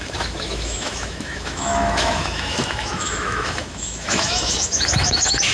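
Zebu cattle lowing faintly with a short moo about two seconds in. Near the end come repeated high chirps of birds.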